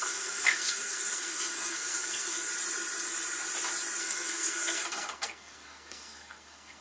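Bathroom sink faucet running, water splashing into the basin as hands are wetted under the stream. About five seconds in the tap is shut off with a couple of clicks, and the water stops.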